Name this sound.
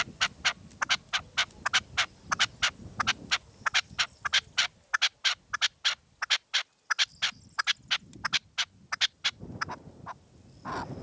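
partridge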